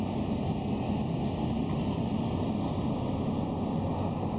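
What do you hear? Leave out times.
Steady road and engine noise of a moving vehicle, heard from inside the cabin.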